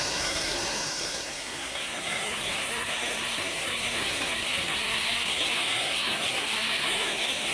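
River water rushing over rocks in shallow rapids, a steady rushing noise that turns brighter and more hissing about one and a half seconds in.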